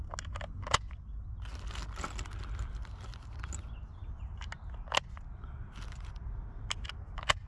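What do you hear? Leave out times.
Loose brass .223 cartridges clinking against each other in a plastic bag as a hand sorts through them: scattered sharp metallic clicks.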